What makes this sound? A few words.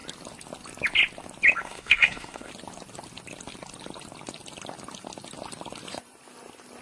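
water pouring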